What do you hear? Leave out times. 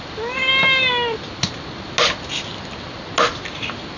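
A cat meowing several times, each call rising and falling in pitch.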